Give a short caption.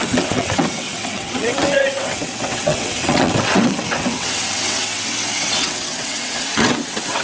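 Busy work noise on a sheep crutching trailer: a steady hiss of shearing handpieces running under repeated knocks and clatter as sheep are handled in the cradles.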